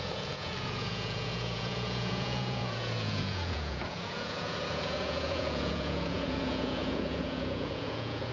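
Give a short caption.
Extreme off-road vehicles, modified 4x4s and a tube-frame buggy, revving their engines hard, the pitch rising and falling again and again.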